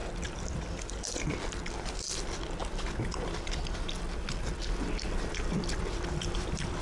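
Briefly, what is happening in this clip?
Two people eating fuchka (pani puri) at speed: crisp hollow fried puri shells filled with sour water crunching and being chewed, with irregular sharp crackles and clicks throughout.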